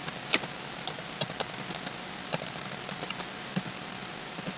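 Typing on a computer keyboard: irregular, separate keystroke clicks, a few a second with short pauses, the loudest about half a second in.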